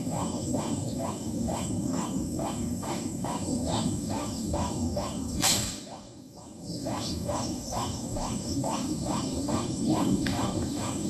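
White-breasted waterhens calling in a steady run of short repeated notes, about three a second, over the low rush of a small stream. About five seconds in, a single sharp air-rifle shot cracks out; the calls break off for about a second, then carry on.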